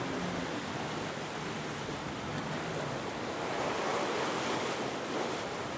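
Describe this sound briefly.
Outboard engines of center-console boats running at speed through rough water, heard as a steady hum over wind and surf noise.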